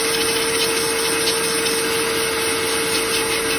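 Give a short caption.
A steady machine hum with hiss.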